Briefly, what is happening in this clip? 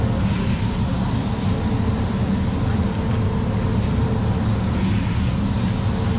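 Beef patties sizzling steadily on a hot flat-top griddle, over a continuous low rumble of kitchen noise.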